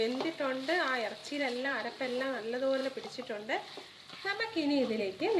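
Mutton pieces sizzling and frying in oil in a wok, a wooden spatula stirring and scraping them, with a person's voice talking over it.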